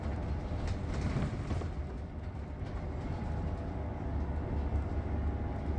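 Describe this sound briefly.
Scania K94UB bus's rear-mounted diesel engine and driveline running under way, heard inside the passenger cabin, with heavy low road rumble, a steady hum and occasional short rattles from the bus interior.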